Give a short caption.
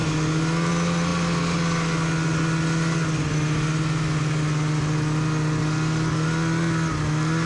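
Snowmobile engine running steadily at trail-riding speed.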